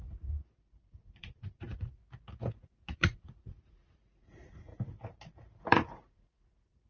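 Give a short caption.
Hard plastic clicking, knocking and rattling as the 3D-printed body shell of a scale model bulldozer is handled and fitted onto its chassis. The sounds come irregularly.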